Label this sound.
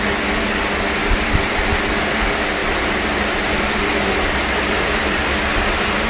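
background noise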